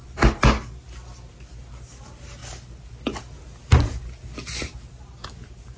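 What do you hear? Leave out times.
Paper magazine being handled, its pages rustling, with a few short knocks and bumps.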